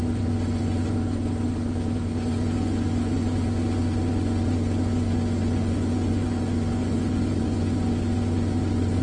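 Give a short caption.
Hoover Nextra top-loading washing machine on a high-speed spin, the drum and motor running with a steady, even hum.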